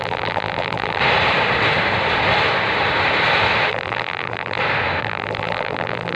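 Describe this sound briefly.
Demolition excavators running and working, a loud continuous mechanical din that rises and falls as the machines tear at concrete and sheet metal.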